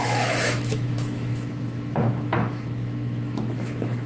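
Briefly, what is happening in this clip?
Aerosol can of whipped cream sprayed into the mouth.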